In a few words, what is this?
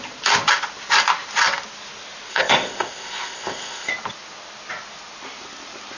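kitchen handling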